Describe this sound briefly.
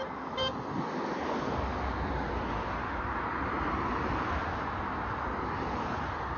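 Road traffic passing close by, tyre and engine noise swelling and fading as vehicles go past.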